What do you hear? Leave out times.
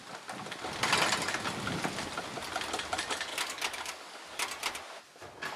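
Small wooden-bladed windmill on a pole rattling as it spins fast in the wind.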